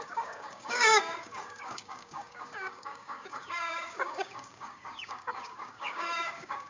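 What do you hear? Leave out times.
A flock of domestic hens clucking steadily as they feed.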